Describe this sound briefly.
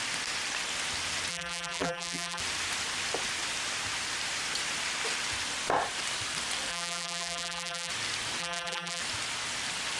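A kitchen knife cutting through pork intestine and striking a thick wooden chopping block.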